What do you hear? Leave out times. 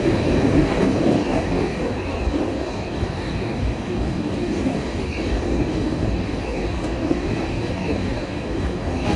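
Cars of a Norfolk Southern freight train rolling past with clacking wheels and some high, thin wheel squeal.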